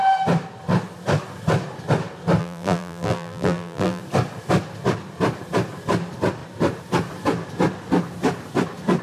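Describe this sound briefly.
GWR 5600 class 0-6-2T steam tank engine No. 5643 pulling away with a train. A steady hiss of steam comes first.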